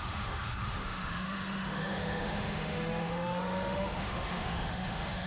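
Small two-stroke engines of GoPed Go-Quad mini karts running at speed. The engine pitch climbs, drops sharply about three and a half seconds in as the throttle comes off, then climbs again, with a second, steadier engine note underneath.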